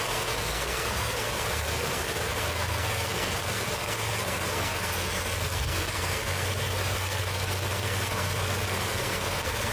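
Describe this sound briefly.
Small garden-pond waterfall splashing steadily over rocks into the pond.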